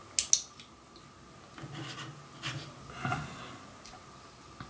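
Small plastic scale-model engine parts clicking and rubbing together in the fingers as a crankcase cover is fitted to the engine block: two sharp clicks about half a second in, then soft rubbing and handling noises. A faint steady high tone sits underneath.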